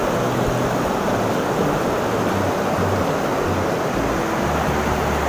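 A shallow rocky river rushing over and between boulders, a steady rush of water.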